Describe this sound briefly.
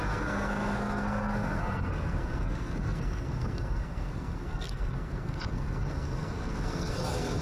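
Car driving on a wet road, heard from inside the cabin: a steady rumble of engine and tyres on wet asphalt, with rain on the windscreen.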